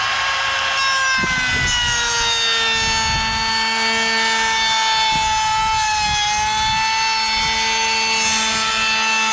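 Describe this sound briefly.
Handheld trim router running at full speed with a steady whine.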